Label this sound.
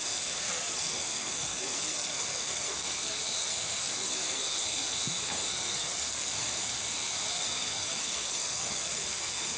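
crickets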